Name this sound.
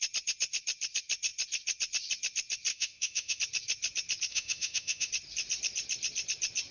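bush cricket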